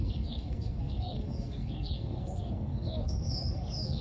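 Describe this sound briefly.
A flock of birds chirping and calling.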